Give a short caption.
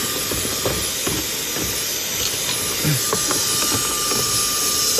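Handheld vacuum cleaner running, a loud rushing hiss with a thin steady whine and light ticks as its nozzle cleans out an air filter housing.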